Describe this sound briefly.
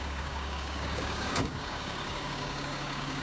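The truck's Cat 3126 turbo-diesel engine idling steadily.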